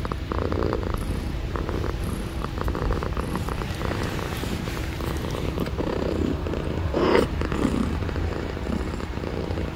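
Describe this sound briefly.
Cats purring steadily while a mother cat nurses her kittens.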